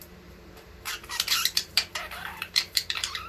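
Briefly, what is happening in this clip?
Budgerigars chattering in a continuous run of short chirps while mating.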